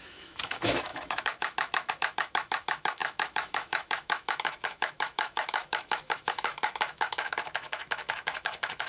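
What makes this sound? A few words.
oil tank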